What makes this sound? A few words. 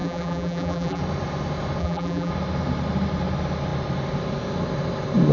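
machine hum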